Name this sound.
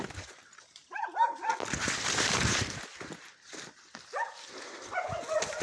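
dog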